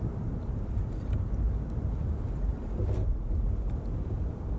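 Wind rumbling on the microphone over choppy sea water sloshing against a kayak's hull, with one brief sharper sound about three seconds in.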